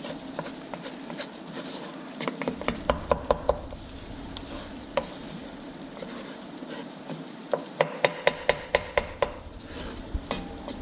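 Flour being stirred into melted butter and sautéed onions, making a roux, with a soft sizzle under the stirring. Two runs of quick clicking taps from the stirring utensil come about three seconds in and again about eight seconds in.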